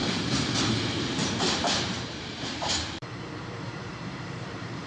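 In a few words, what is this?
freight train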